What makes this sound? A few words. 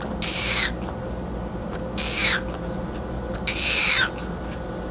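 cat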